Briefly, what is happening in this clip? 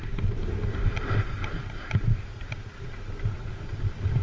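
Snowboard riding down a groomed run: the board's edge scraping and hissing over the snow in swells that come and go with the turns, over a low wind rumble on the microphone.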